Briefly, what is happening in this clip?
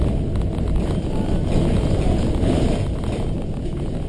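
Volvo B7RLE single-deck bus's six-cylinder diesel engine and road noise, heard from the front of the cabin while under way.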